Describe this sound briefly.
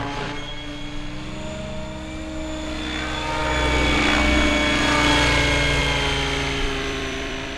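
SAB Goblin Kraken electric RC helicopter flying aerobatics overhead: the whine of its motor and rotor rises and falls in pitch as it swoops around.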